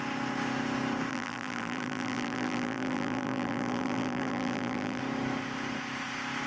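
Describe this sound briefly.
Heavy truck engines running steadily at high speed to drive the water-cannon pumps, under a continuous hiss of the water jets spraying.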